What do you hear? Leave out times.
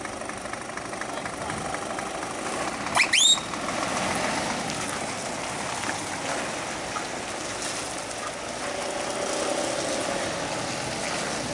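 Heavy lorries driving past with diesel engines running and pulling away.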